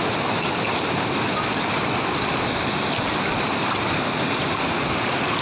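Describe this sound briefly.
Steady rush of river water spilling over a low concrete check dam and churning into foam below it.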